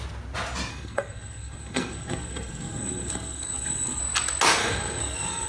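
Handling noise as hands reach in to the depalletizer's photo-eye sensor on its steel frame to lower it: a few light clicks, then one sharp loud clack near the end. A faint, thin, high steady whine runs through the middle.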